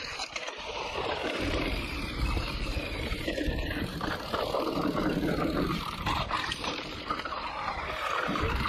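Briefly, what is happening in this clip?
Riding noise from a mountain bike on a trail: wind buffeting the microphone and tyres rolling and rattling over rough ground.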